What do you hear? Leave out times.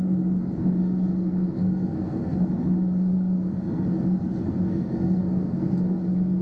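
Cabin noise of an Airbus A321-200 taxiing, heard inside at a window seat over the wing: the engines run at taxi idle in a steady drone with a strong low hum.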